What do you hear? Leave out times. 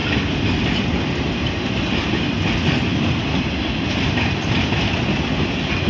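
Freight cars of a long mixed freight train rolling past on the rails: a steady rumble of steel wheels on the track.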